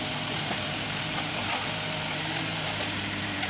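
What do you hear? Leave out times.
JCB 3CX backhoe loader's diesel engine running steadily under load as the backhoe arm lifts and swings a bucket of soil.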